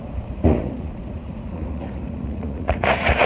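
Handling noise from a phone held against a dog's fur: one knock about half a second in, then a loud burst of crackling rubbing near the end as the phone is moved.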